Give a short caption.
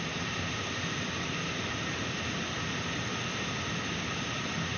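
Backhoe loader's diesel engine running at a steady throttle as it works, an unbroken drone with a few steady high whines.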